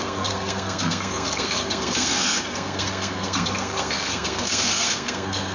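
Rotary pouch packing machine running with a steady hum and light ticks, and three loud, short bursts of compressed-air hiss about two and a half seconds apart from its pneumatic valves venting each cycle.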